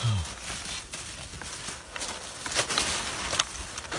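Irregular crunching footsteps in snow. A brief low sound falls in pitch about a quarter second in.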